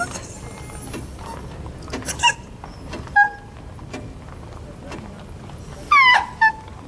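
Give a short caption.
A woman sobbing: four short, high-pitched crying sobs.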